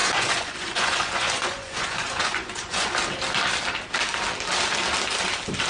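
Folded paper pattern sheets and a clear plastic bag rustling and crinkling as the sheets are slid into the bag and smoothed down by hand, a soft run of irregular crackles.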